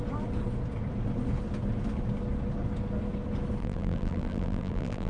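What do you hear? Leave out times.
Added ambience of a car driving, a steady engine drone.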